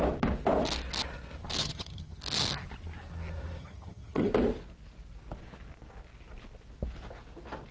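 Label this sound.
hammer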